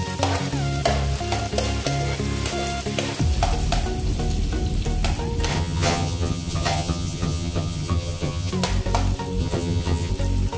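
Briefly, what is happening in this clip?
Chopped garlic and sliced onion sizzling and crackling in hot oil in a nonstick frying pan, with a metal spoon scraping the pan as they are stirred.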